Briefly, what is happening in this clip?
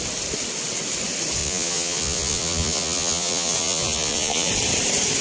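Wind gusting over open rice fields and buffeting the microphone in irregular low rumbles, over a steady high hiss.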